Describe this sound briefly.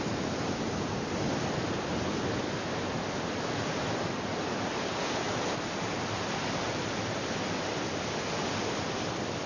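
Ocean surf breaking and washing up over sand and rocks: a loud, continuous rush that swells and eases slowly with the waves.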